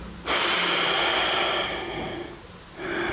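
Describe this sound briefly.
A woman breathing slowly and deeply in yoga breathing.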